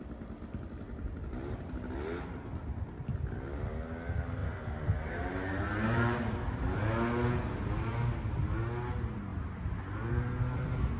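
Small scooter engine revving up and down over and over, the pitch rising and falling about once a second, with a steady lower engine hum beneath.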